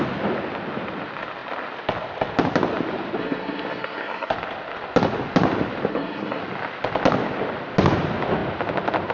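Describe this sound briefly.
Aerial firework shells bursting one after another.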